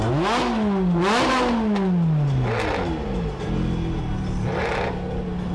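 V8 sports car engine revved twice in quick succession, the pitch climbing and falling away each time, with crackles and pops from the exhaust on the lift-off. It then settles to a steady idle, with one more burst of crackle.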